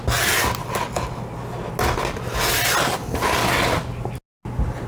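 Blue masking tape being pulled off the roll in a few rasping pulls and torn off with a sharp snap, then pressed and rubbed down along the edges of a styrofoam box.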